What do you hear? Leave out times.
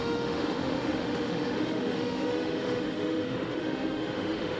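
City road traffic.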